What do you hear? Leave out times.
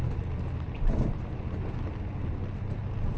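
A double-decker bus on the move, heard from inside: a steady low engine drone and road rumble, with a few knocks and rattles from the body.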